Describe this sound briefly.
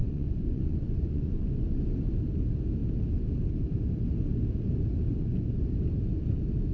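Inside the cabin of a Boeing 777-300ER climbing out just after takeoff: a steady, loud, low rumble of its GE90 engines at climb power and the rushing air.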